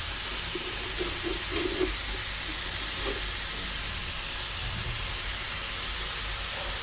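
Chopped Chinese cabbage, carrot, capsicum and tomato sizzling steadily in a hot pan.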